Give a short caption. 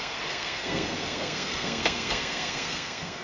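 KiHa 20 diesel railcar passing close by, its diesel engine running and its wheels rolling on the rails.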